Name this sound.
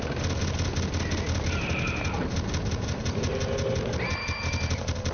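machine gun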